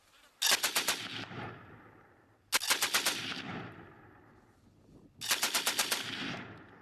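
Machine gun firing three short bursts of automatic fire, each of several rapid shots, about two seconds apart, with an echo rolling after each burst; the sound cuts off suddenly near the end.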